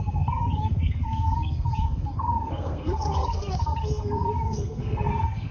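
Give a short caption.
Wild birds calling.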